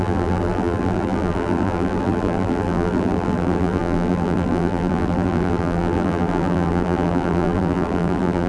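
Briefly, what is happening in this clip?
Steady engine and tyre noise of a car cruising on a highway, heard from inside the cabin.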